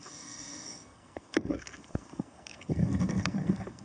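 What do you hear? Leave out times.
Scuba diver breathing through a regulator underwater.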